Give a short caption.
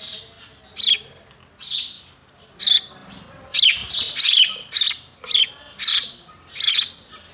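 House sparrow chirping.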